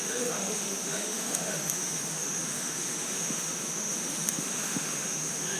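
Steady chorus of night insects such as crickets: a continuous high-pitched trill that does not let up.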